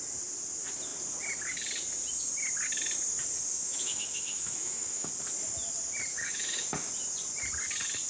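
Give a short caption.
Steady high-pitched drone of a daytime insect chorus.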